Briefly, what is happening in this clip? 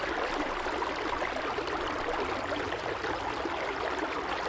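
Steady rushing water, an even sound with no rise and fall.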